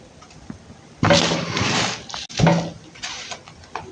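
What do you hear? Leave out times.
A molded dome of baking soda broken apart and crumbled by hand.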